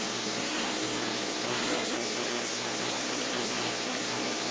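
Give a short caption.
Steady hiss with a low electrical hum underneath, unchanging throughout: background noise of the recording. No kicks or pad strikes are heard.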